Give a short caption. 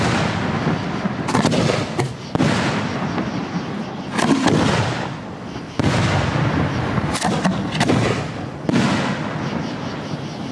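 Aerial fireworks shells bursting overhead in an irregular series of sharp bangs.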